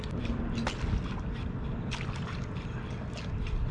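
Small waves lapping against a kayak hull over a low, steady rumble, with a few light ticks and taps.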